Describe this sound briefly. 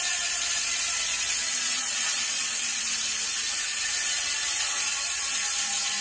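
Genova Maverick Big Dipper rear hub with a six-pawl freehub, freewheeling as the rear wheel coasts: a loud, rapid buzz of pawl clicks like crickets. It slowly falls in pitch and fades as the wheel winds down.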